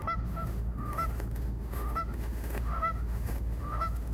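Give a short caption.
A flock of Canada geese honking.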